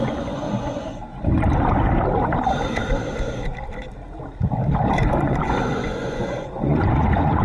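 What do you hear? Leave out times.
A diver's breathing heard underwater.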